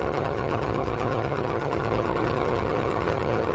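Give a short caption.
Domestic sewing machine stitching a seam in knit fabric.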